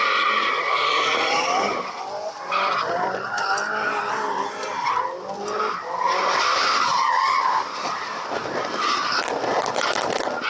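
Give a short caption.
Ford AU Falcon drifting, heard from inside the cabin: the engine revs up and down while the tyres squeal in long slides.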